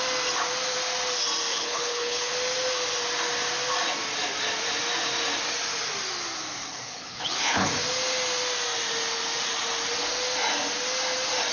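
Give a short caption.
Cordless drill spinning a wire wheel against the natural edges of a manzanita bowl: a steady motor whine over a harsh brushing hiss from the wire bristles.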